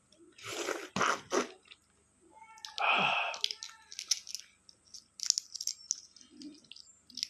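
A balut eggshell crackling and clicking as it is peeled by hand, with chewing in between. One louder breathy noise comes about two and a half seconds in.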